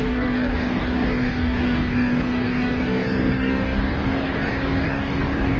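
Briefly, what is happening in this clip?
Aprilia Tuono V4 1100 motorcycle's V4 engine cruising at a steady speed under a constant rush of wind noise. The engine note holds one pitch with small dips.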